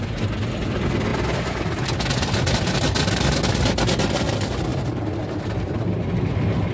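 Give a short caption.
Automatic car wash heard from inside a car's cabin: water jets spraying and beating on the glass and body over a steady low rumble.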